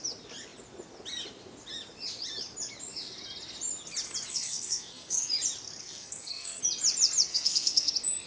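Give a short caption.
Dawn chorus: many songbirds singing at once, a busy overlapping mix of high chirps and whistled phrases.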